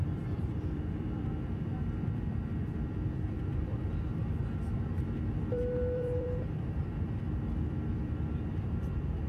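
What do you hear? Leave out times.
Airbus A320's CFM56 turbofan engines heard from a cabin seat beside the wing.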